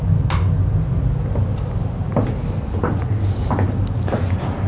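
Scattered light knocks, clicks and a brief rustle of someone handling things and moving about, over a steady low hum.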